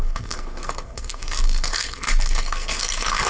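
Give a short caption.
Foil trading-card pack wrappers being torn open and crinkled by hand, in repeated bursts of tearing and crinkling with a few sharp clicks as cards are handled.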